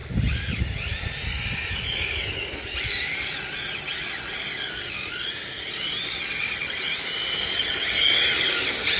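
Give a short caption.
Brushless electric motor of an MST FXX-S RC drift car whining, its pitch rising and falling again and again with the throttle, over a hiss from its hard drift tyres sliding on asphalt.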